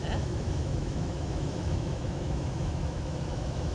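Wind buffeting the microphone and rushing water on a moving river-rafting ride: a steady rushing noise with a heavy low rumble.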